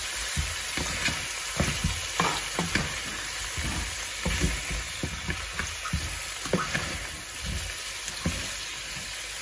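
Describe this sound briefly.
Chicken thighs, potatoes and carrots sizzling in a non-stick frying pan while being turned with tongs and a wooden spatula.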